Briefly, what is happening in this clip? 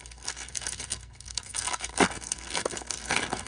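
Foil wrapper of a Topps baseball card pack being torn open and crinkled by hand.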